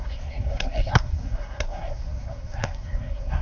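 Sharp slaps of hands striking a beach volleyball, several hits in a row during a rally, the loudest about a second in.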